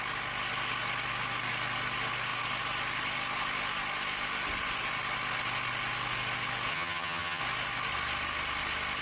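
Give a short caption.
Steady low hum with an even hiss underneath, the constant running noise of aquarium equipment.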